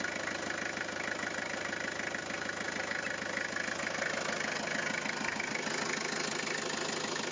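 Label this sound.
diesel engine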